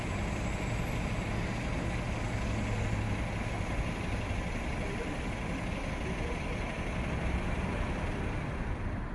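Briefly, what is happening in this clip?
Stadler FLIRT diesel-electric train's engine running steadily in the distance, a low hum under a wash of noise.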